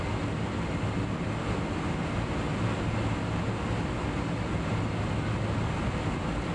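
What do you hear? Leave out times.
Steady cabin noise inside a Boeing 777-200ER taxiing, heard from a window seat over the wing: the Rolls-Royce Trent engines at low taxi power with a low hum and a constant hiss.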